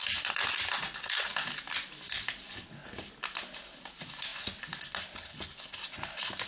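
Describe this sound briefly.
A sheet of paper being folded and creased by hand.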